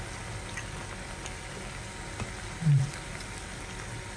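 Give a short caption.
Food cooking in a pan or pot on the stove: a steady, soft bubbling hiss.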